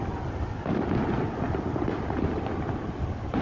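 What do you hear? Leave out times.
Aerial fireworks bursting overhead: a dense run of sharp bangs at uneven intervals, several close together at times, over a continuous crackle.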